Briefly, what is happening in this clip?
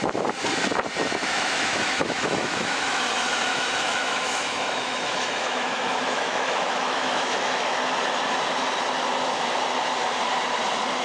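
A train passing close by: a steady, loud rush of wheels on rail.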